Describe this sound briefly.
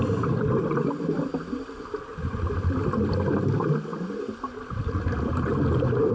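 Scuba regulator breathing heard underwater.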